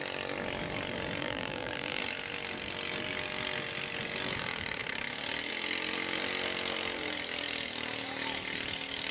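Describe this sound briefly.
Single-cylinder 13.5 HP (405 cc) longtail boat engines, converted to run on LPG, running hard at high revs.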